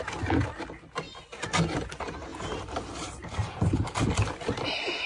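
Cereal-box cardboard being handled and worked by hand: a string of irregular knocks, taps and rustles, with a short scratchy hiss near the end.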